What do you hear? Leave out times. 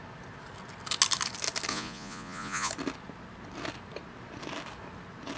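Biting into a crisp snack, picked up close by a clip-on lavalier microphone.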